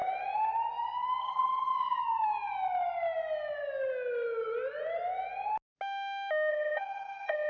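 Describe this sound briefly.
A run of emergency-vehicle siren sounds. First a slow wail rises and falls.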